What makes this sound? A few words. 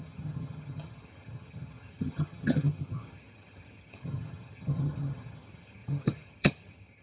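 computer mouse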